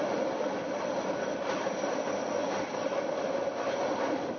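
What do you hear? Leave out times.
A train in motion: steady running noise of wheels on rails, with faint whining tones that come and go.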